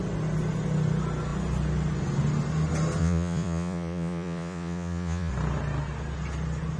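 Steady low hum of a motor vehicle engine running, with a few faint clicks.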